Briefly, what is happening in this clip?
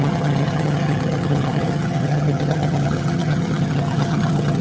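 Off-road 4x4's engine running steadily under load as the vehicle inches forward through a deep bog with its rear end floating.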